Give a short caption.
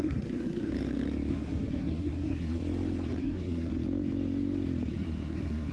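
Kawasaki KLX dirt bike's single-cylinder four-stroke engine running in low gear on a rough forest trail, heard from the rider's seat.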